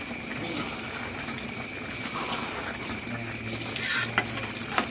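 Thick chili sauce being stirred in metal woks over a gas flame: a steady wet stirring and sizzling, with the ladle scraping and a few light knocks against the pan in the second half.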